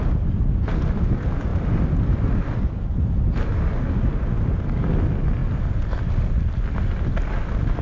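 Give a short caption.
Wind buffeting the microphone of a helmet-mounted camera at speed, over the continuous rumble of a mountainboard's tyres rolling down a gravel trail.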